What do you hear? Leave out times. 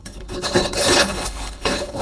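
Metal fire rake scraping across the floor of a wood-fired oven and pushing burning logs and embers, with charred wood and coals clinking and knocking together in a run of irregular sharp strikes.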